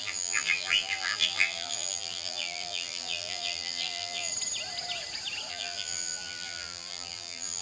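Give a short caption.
Natural soundscape of birds calling and trilling over a steady high-pitched insect drone.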